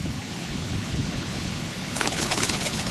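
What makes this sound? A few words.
wind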